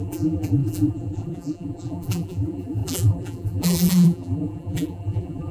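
Hard black shell of a water caltrop (ling kok) clicking and cracking as fingers pick and break at it: scattered sharp clicks, with a louder crackling crunch about four seconds in.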